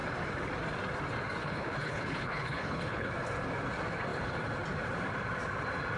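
A model locomotive running on a layout, making a steady engine-like hum with no change in pitch or level.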